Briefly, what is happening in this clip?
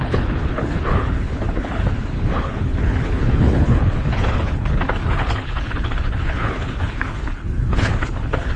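Downhill mountain bike riding down a dirt trail: heavy wind buffeting on the microphone over tyre noise, with a constant clatter of chain and frame rattling over bumps.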